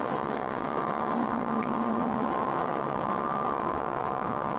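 Electric commuter train standing at an underground platform, its on-board ventilation and auxiliary equipment running with a steady hum and whir, a few faint tones held in it.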